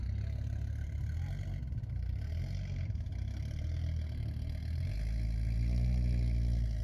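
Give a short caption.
Audi Quattro rally car's five-cylinder engine running at idle and revved several times, each rev rising and falling in pitch.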